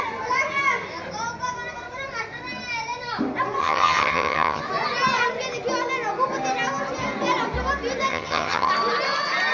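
Children shouting and calling out over each other, with crowd noise underneath and a short low thump about seven and a half seconds in.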